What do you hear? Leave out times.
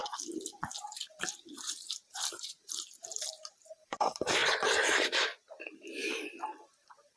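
Close-up eating sounds of a man eating rice and curry by hand: chewing and mouth smacks, with many short clicks and smacks of fingers working the rice.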